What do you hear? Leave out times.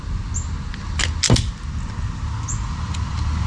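A self-adjusting wire stripper clamping and stripping the insulation off a thin speaker wire: a light click.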